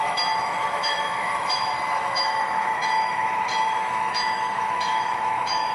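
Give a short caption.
Sound system of an MTH CSX SD40-2 model diesel locomotive as it pulls away.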